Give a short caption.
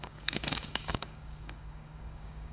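Handling noise around a stationary Elektror S2 siren.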